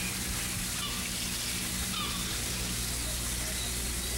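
Steady hiss with a low hum underneath, and no distinct event; only a couple of faint brief sounds about one and two seconds in.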